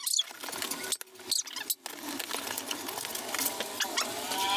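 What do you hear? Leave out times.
Packing tape ripped off and cardboard box flaps pulled open.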